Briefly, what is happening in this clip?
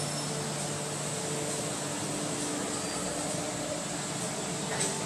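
MTR M-Train electric multiple unit running into the platform and braking to a stop. A steady rumble with humming tones.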